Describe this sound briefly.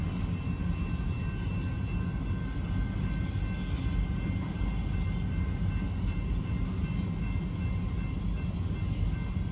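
Freight cars of a BNSF manifest train, tank cars and covered hoppers, rolling past: a steady, dense low rumble of steel wheels on rail.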